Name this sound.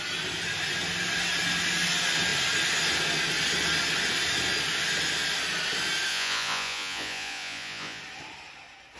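power tool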